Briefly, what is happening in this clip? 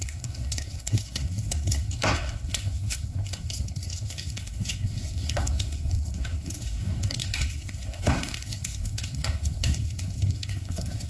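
Wood fire crackling in a fireplace: irregular sharp pops and snaps over a steady low rumble.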